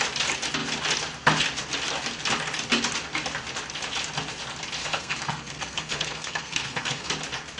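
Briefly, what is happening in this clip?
Hailstorm with heavy rain, heard from indoors through a window: a dense, steady clatter of hailstones striking the glass and outside surfaces.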